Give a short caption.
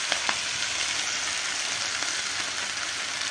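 Potato sticks and green peppers sizzling steadily as they stir-fry in a small kadai on a gas burner, with a steel spoon scraping and now and then tapping against the pan.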